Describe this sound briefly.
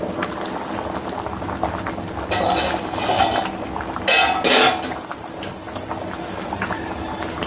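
Thick mutton dalcha bubbling at a boil in a pot on the stove, a steady crackle of bursting bubbles over a faint low hum.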